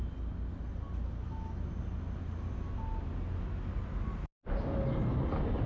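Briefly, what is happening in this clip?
Steady low rumble of city street traffic.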